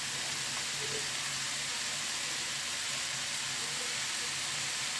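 Ground meat and diced vegetables sizzling steadily in a frying pan.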